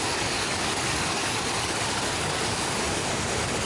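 Waterfall and river cascades rushing, a steady, even noise of falling water.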